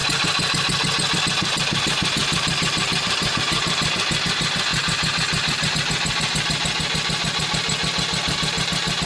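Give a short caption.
1947 Wolseley WD II single-cylinder stationary engine running steadily at idle, an even train of firing beats.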